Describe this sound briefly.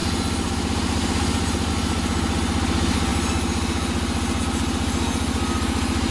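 Large bandsaw resaw running steadily, its motor humming, while teak boards are fed through and cut.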